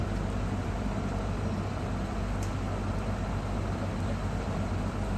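A nearby engine idling with a steady low hum, under a constant hiss.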